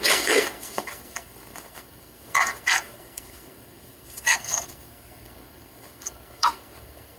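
A handful of faint, short clicks and rustles, some in pairs, as small wires and spade connectors of an engine's on/off switch are handled and fitted together.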